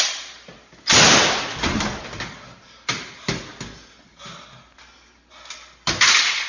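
A series of thumps and slams, with two loud crashes, one about a second in and one near the end.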